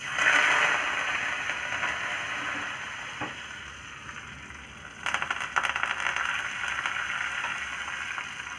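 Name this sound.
sizzling oil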